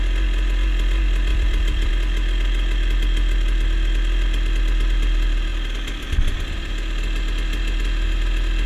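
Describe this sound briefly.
Dirt bike engine idling steadily.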